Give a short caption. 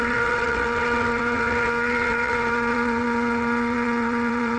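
Radio-controlled model airplane's motor and propeller running at a steady cruising throttle: a steady whine holding one pitch, with wind rushing over the onboard camera.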